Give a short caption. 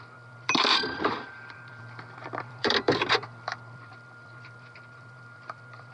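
A metal spoon clinking and clattering against a ceramic bowl and the tabletop.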